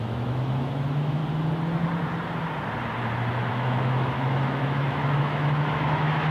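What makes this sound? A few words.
car exhaust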